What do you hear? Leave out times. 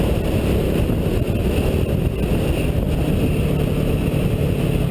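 KTM RC 390's single-cylinder engine running under way.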